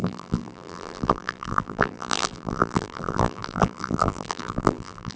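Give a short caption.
Beagle puppy gnawing a long chew stick: irregular wet crunching and sharp cracks of her teeth on the chew, with a few louder snaps.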